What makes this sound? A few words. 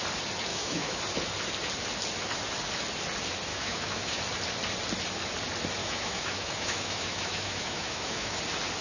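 rain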